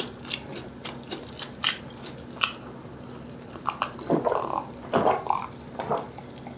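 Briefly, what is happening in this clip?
Close-miked biting and chewing of crispy fried food, with many sharp crunches of fried batter.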